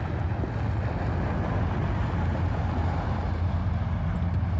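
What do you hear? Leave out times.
A Yamaha golf cart running and driving across gravel, with a steady low hum and the crunch of tyres on the stones.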